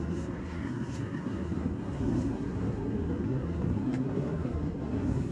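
Car cabin noise while driving: a steady low engine and road hum with a light hiss of tyre and wind noise, and a few faint ticks.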